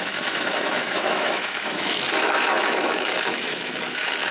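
Gas torch flame hissing steadily as it heats a freshly brazed knife tang to a low orange for a normalizing, stress-relief heat; the hiss swells briefly about two and a half seconds in.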